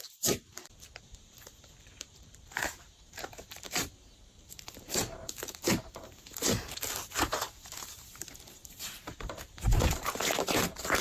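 Glossy slime being pressed and stretched by hand, giving irregular sticky pops and clicks that come thick and fast near the end.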